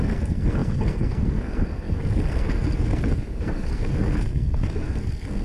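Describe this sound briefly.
Wind buffeting an action camera's microphone on a mountain bike descending fast, with tyres crunching over loose gravel and stones and the bike rattling over the bumps in many short knocks.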